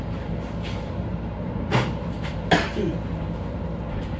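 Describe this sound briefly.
Steady low hum.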